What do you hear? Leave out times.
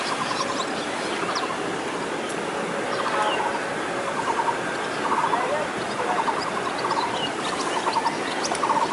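A bird calling near the microphone.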